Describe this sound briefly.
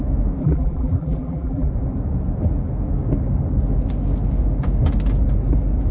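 Ford Ranger Wildtrak pickup under way: a steady low rumble of engine and road noise, its engine note shifting a little, with a few faint ticks.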